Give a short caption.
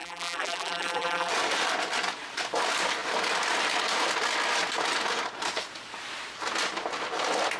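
Clear plastic sheeting crinkling and rustling in irregular bursts as it is handled and crumpled by gloved hands.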